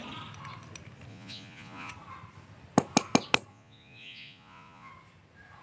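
Four quick, sharp metallic clicks, about a fifth of a second apart, as the small metal parts of a PCP air rifle's fill coupler are handled and fitted together during disassembly. Birds chirp faintly in the background.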